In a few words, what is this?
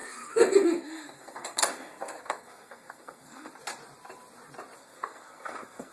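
laughter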